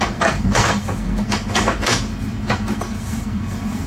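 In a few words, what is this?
handling noise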